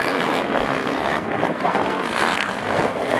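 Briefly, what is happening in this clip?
Several racing quad (ATV) engines running hard together.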